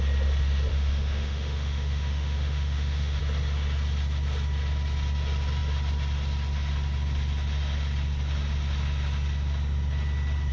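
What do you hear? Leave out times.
Fire truck engine running steadily with a low drone and a faint steady whine, working to supply water to the aerial ladder's stream.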